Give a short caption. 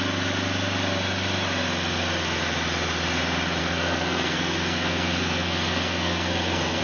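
Engine of a small tracked rice-sack carrier running as it drives along loaded with sacks.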